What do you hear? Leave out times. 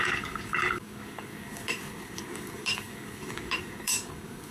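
Metal wire whisk beating fresh cream by hand in a glass bowl.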